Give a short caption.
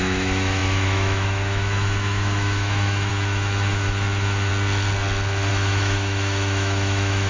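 HobbyKing Tiger Moth RC model biplane's motor and propeller running steadily in flight, heard close up from a camera mounted on the plane.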